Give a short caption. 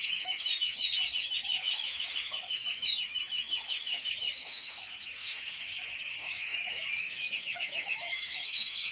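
European goldfinches singing together: a continuous stream of fast twittering notes and buzzy trills with no break.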